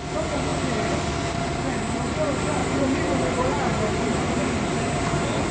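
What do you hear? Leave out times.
Running seven-layer pilot blown film extrusion line: a steady loud machine hum and whir of extruder drives and cooling blowers, with a high steady whine. Indistinct voices sound faintly beneath it.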